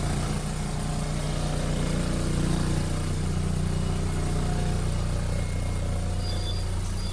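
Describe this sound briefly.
Karosa B961 articulated city bus drawing up at a stop.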